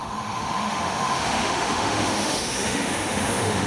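Virgin Trains Voyager diesel multiple unit passing at speed: a loud, steady rush of wheel and air noise over a low hum. It peaks about three seconds in and begins to fall away as the train goes by.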